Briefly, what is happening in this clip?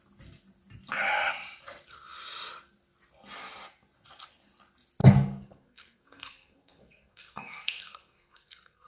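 Eating sounds from chicken curry and rice eaten by hand: wet chewing, lip smacks and scattered short clicks.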